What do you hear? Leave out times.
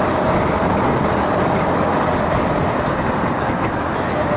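Honda CBR150R's single-cylinder engine running steadily on the move, mixed with wind and road noise. The engine runs smoothly after its crushed crankcase bearing was replaced.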